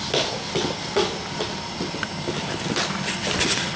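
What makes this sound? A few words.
crawling baby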